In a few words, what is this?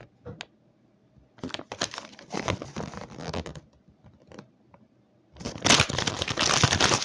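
plastic wrapper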